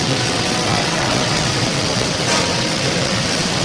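Steady mechanical hum and hiss of running machinery, with no breaks.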